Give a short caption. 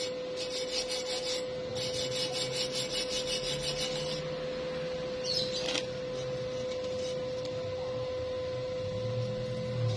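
Steel wire brush scrubbed by hand over a fresh weld bead on steel tube, cleaning off slag and spatter.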